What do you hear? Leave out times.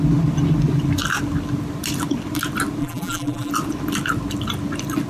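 Close-up chewing and biting of hot Cheeto fried pickles.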